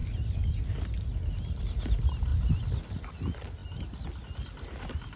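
Cow grazing, tearing off mouthfuls of grass in a run of irregular crisp snaps and crunches. Small birds chirp high in the background over a low rumble of wind on the microphone, which is heaviest in the first half.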